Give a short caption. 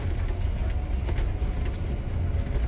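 Diesel engine of a rock truck running steadily, heard from inside the cab as a deep, unbroken drone.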